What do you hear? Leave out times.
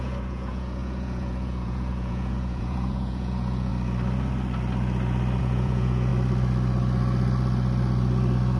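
JCB 3DX backhoe loader's diesel engine running steadily.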